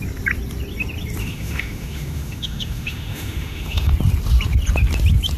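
Young chickens, about a month old, giving short, high peeps now and then while pecking feed. A few low thumps come in the second half.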